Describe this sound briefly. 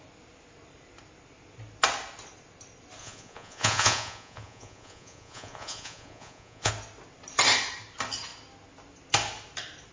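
Wooden rolling pin rolling and knocking on a plastic cutting board as slices of bread are rolled flat: a series of irregular sharp knocks and clatters, about eight.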